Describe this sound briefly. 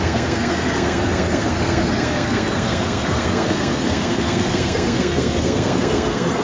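Steady roar of a waterfall, an even rush of falling water with no breaks.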